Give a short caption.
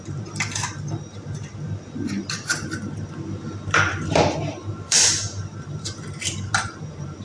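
Eggs cracked open and dropped into a frying pan of oil.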